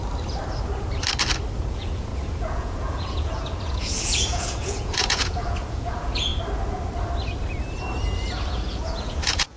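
A bird's loud, harsh call, three times about four seconds apart, over faint chirping of small birds.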